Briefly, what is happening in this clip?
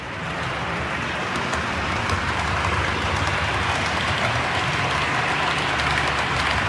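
OO gauge model diesel locomotive hauling a rake of coaches along the layout's track.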